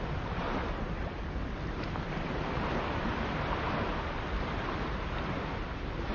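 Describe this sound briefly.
Wind and water noise aboard a sailboat under way: rushing water surging and easing, over a steady low rumble of wind on the microphone.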